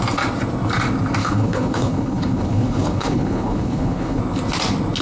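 Green bell pepper being broken open by hand: faint, irregular crisp snaps and crackles, with two sharper cracks close together near the end.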